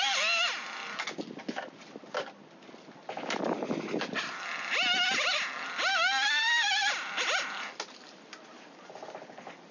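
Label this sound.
chainsaw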